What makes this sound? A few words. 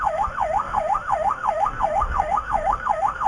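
siren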